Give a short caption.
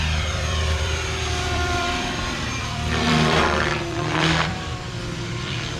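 Radio-controlled helicopter in flight, giving a steady multi-tone hum.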